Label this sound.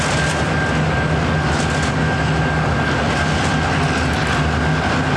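diesel locomotive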